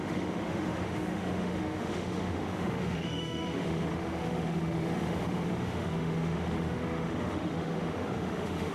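Steady din of a busy fairground heard from a chairlift above it: a wash of crowd noise over a low, even machinery hum. A brief high squeal rises and falls about three seconds in.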